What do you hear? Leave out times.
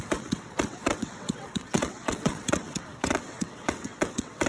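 Aerial fireworks firing shot after shot.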